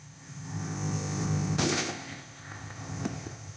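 A 60 gram canister firework shell (Phantom Exterminator, gold glittering brocade) bursting overhead: one loud, sharp boom about one and a half seconds in that rings on briefly, followed by a couple of faint pops.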